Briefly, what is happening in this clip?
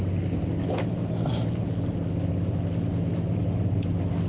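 Steady low drone of a running motor, several low tones held unchanged throughout, with a few faint clicks over it.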